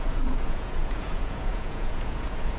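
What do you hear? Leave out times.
Typing on a computer keyboard: irregular keystroke clicks in short runs.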